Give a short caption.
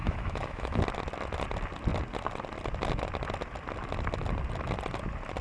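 Bicycle tyres rolling over a gravel trail: a steady crunching crackle, with wind rumbling on the microphone.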